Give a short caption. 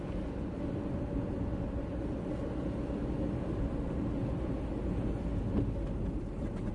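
Steady road noise inside a car driving on a wet road: engine hum and tyre noise.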